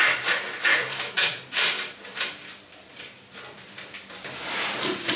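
PC power-supply cables being handled and routed inside a computer case: irregular clicks, knocks and rubbing of cable and plastic against the case. They come thickly in the first half and more sparsely after that.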